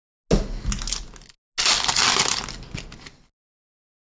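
Upper Deck Credentials hockey cards being shuffled and flicked through by hand, with cards sliding against each other in two bursts of rustling and light clicking; the second burst is louder and longer.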